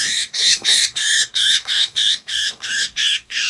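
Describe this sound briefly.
Budgerigar squawking in alarm as a hand reaches into its cage.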